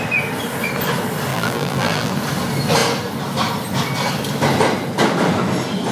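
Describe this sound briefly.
Metro-North Hudson Line commuter train running, heard from inside the passenger car: a steady rumble with frequent sharp clicks of the wheels over the rails and a few brief high squeaks.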